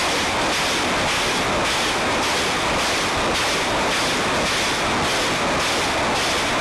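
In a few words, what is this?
rocket launcher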